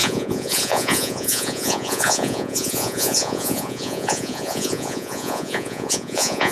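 Silicone whisk stirring a thick roux gravy in a nonstick saucepan: soft, irregular scrapes and light clicks against the pan, with two louder knocks near the end.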